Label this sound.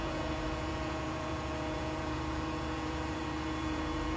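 concrete pump truck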